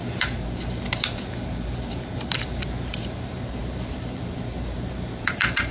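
AA batteries clicking and tapping against the plastic battery compartment of a wireless mouse as they are handled and fitted: a few separate sharp clicks, then a quick run of four louder clicks near the end as a battery is pressed into place.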